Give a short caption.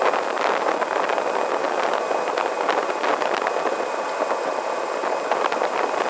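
Electric go-kart conversion driving along a street: steady rush of wind and tyre noise, with a faint steady high whine through much of it and scattered clicks and knocks. The drive is quiet enough that the motor barely shows under the wind.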